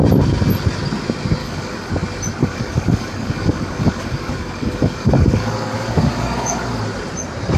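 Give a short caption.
A motor vehicle running on a rough road, heard from inside the vehicle. There is a steady low rumble, with irregular knocks and rattles from bumps.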